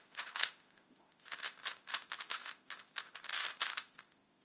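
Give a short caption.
A 3x3 Rubik's Cube being turned at speed by hand, the plastic layers clacking in rapid runs of clicks with short pauses between.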